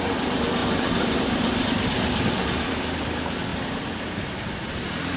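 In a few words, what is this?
car engine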